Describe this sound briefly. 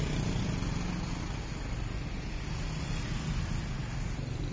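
Hino RN285 coach's diesel engine running at low speed as the bus creeps past close by in slow traffic.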